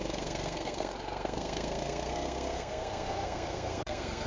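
A Coleman mini bike's small single-cylinder four-stroke engine running under way, with wind rushing over the microphone. The engine pitch climbs gradually through the middle.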